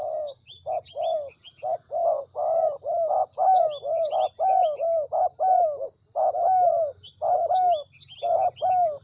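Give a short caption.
Spotted dove cooing in a long, evenly spaced series of short coos.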